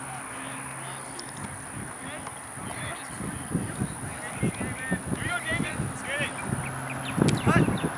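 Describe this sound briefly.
Players' voices shouting and calling across an ultimate frisbee field, with words that can't be made out.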